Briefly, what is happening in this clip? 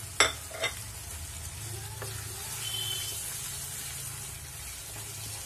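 Thick masala and paneer cubes sizzling in a pan while a wooden spatula stirs them.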